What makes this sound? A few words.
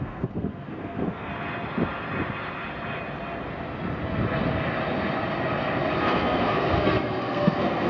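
jet airliner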